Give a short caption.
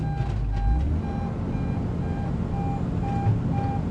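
Diesel engines of a crawler drilling rig and excavator running steadily, with a rapid repeating warning beep over them.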